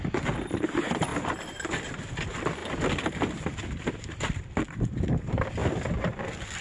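A large cardboard box being carried and handled close to the microphone: irregular scuffing, rustling and crackling of cardboard, over low wind rumble on the microphone.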